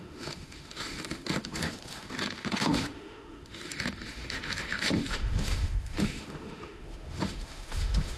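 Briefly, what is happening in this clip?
Fillet knife slicing and scraping raw fish on a plastic board: irregular scrapes and crinkling broken by scattered sharp clicks and taps.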